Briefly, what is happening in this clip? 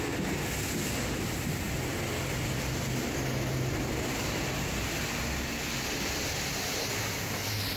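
Steady mechanical rumble and hiss.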